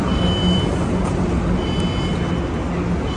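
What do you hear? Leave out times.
City street traffic: a steady rumble of engines and passing vehicles.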